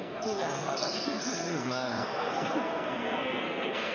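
Echoing sports-hall ambience: players' voices calling out and a ball bouncing on the hall floor, with a few short high squeaks.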